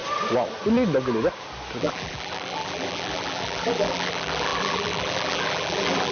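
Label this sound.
running water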